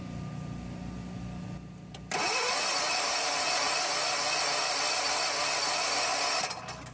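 Generac 8K standby generator's engine cranking on its electric starter without starting, spinning up with a short rising whine about two seconds in, holding an even pace and stopping near the end. It has a compression gauge in the spark-plug hole reading only about 30 psi: low compression, which the owner puts down to the piston rings probably being bad.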